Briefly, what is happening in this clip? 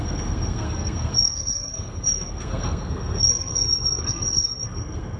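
Heritage passenger carriages rolling slowly past on a curving track with a steady low rumble.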